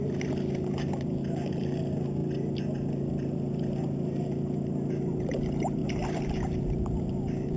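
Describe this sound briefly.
Bass boat's motor running with a steady hum, a few faint clicks over it.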